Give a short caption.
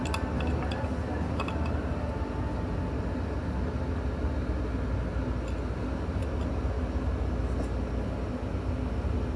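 Steady low background rumble, with scattered light clicks and taps.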